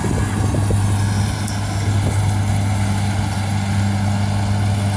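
Rice combine harvester's engine running with a steady, even drone as the machine works through the field.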